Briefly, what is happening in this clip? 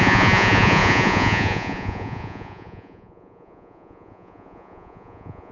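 Electric passenger trains passing through the station at speed.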